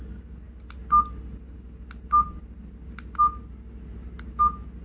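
KGTEL i9 feature phone's keypad tone: short, even beeps about once a second as its keys are pressed, each with a faint click of the button just before.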